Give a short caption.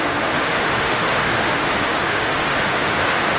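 Heavy rain pouring down, a steady hiss.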